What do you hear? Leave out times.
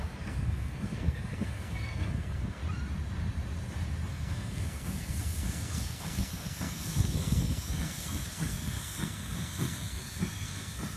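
Freight cars of a CSX rock train rolling past: a steady low rumble and clatter of steel wheels on rail.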